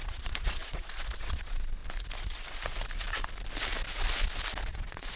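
Wind buffeting a bike-mounted camera's microphone as the e-bike rolls over dry leaf litter and sticks, a loud rumbling rush with many short crackles and crunches from the tyres. It starts suddenly and runs on steadily.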